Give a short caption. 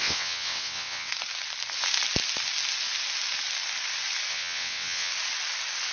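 Bottle gourd pieces sizzling hard in hot oil in a kadai.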